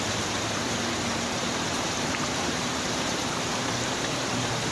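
Steady rush of a flooded river's fast current.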